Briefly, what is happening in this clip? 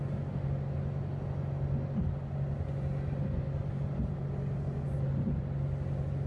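Motorboat engine running steadily under way, a constant low drone, over the rushing noise of the hull moving through choppy water.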